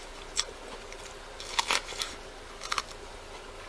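Close-up biting and chewing of grilled corn on the cob: a handful of crisp crunches of the kernels about a second apart, with wet chewing between them.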